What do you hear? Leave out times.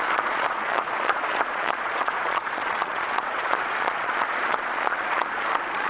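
A crowd applauding steadily: dense, continuous clapping with no break.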